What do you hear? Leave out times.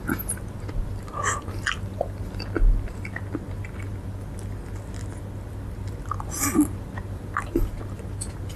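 A person chewing and biting food, with short, irregular clicks scattered throughout, over a low steady hum.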